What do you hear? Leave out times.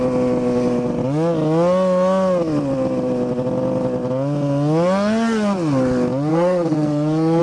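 Ski-Doo MXZ 700 snowmobile's loud two-stroke twin engine under way, heard from the rider's seat.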